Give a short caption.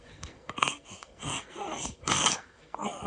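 A baby's soft grunts and sucking sounds while drinking from a small steel glass held to its lips, coming in a series of short, faint bursts.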